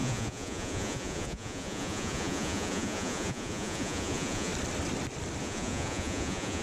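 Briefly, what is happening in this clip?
Steady, loud rush of flowing creek water.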